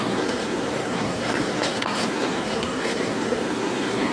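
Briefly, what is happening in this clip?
Stack of Bowman baseball cards handled and flipped through by hand.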